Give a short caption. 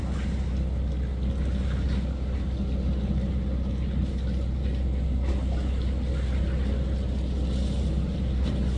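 Boat engine running steadily with a low drone, which slowly grows louder, over faint wash of water and wind.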